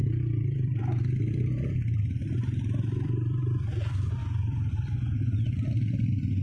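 Motorcycle engine running steadily at road speed, heard from the moving bike, with wind and road noise over it.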